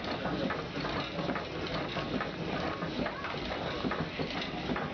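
Steam donkey engine (logging winch) running, with a steady busy clatter and rattle from its moving parts and gearing.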